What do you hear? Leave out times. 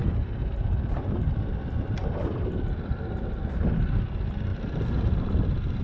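Wind buffeting the microphone in a small open boat on choppy water: a steady low rumble.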